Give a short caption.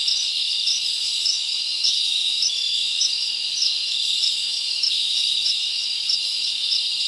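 A steady, high-pitched chorus of insects, crickets by its sound, with regular chirps over a continuous trill.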